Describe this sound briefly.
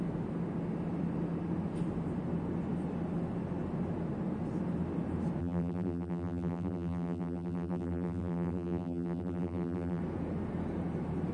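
Cabin noise of a Boeing 737 airliner in the climb: a constant rush of engine and airflow noise with a steady low hum underneath.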